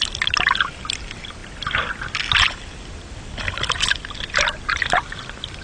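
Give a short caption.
Underwater water sounds.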